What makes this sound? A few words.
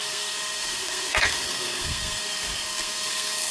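coolant trickle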